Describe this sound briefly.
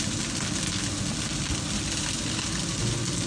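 Garlic and onion sizzling in olive oil in a nonstick frying pan.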